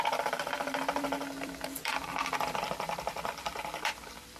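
Hand screwdriver driving a small screw into the case of a MOTU UltraLite audio interface: a run of fast, light ticks as the screw turns, fading out after about three and a half seconds, with a couple of sharper clicks, one about two seconds in and one near the end.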